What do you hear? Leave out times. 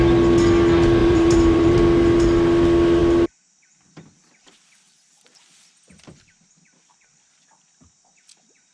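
Boat's tiller outboard motor running steadily at speed, with a strong steady whine over a dense engine drone.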